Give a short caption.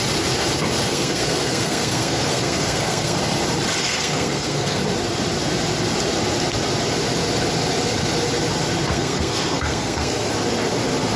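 DGM Smartfold 800SL Classic folder-gluer running at production speed: a steady machine noise from its belts and rollers.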